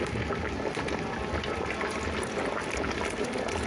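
Large pot of beans boiling hard over a wood fire: steady bubbling with many small pops and crackles throughout.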